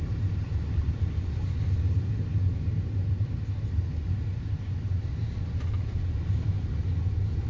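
Steady low rumble of a car's tyres and running gear on an unpaved dirt road, heard from inside the cabin.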